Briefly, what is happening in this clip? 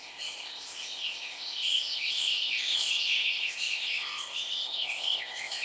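Dawn-chorus-like mix of many small birds chirping and twittering at once.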